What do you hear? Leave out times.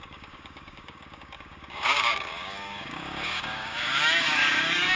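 Enduro dirt bike engine revving up and down as it is ridden over a rough, muddy trail, with knocks and rattles from the bumps.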